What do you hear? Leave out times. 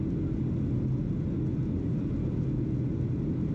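Steady cabin noise of a Boeing 737-800 in flight, heard at a window seat over the wing: an even, low rumble of airflow and its CFM56 jet engines.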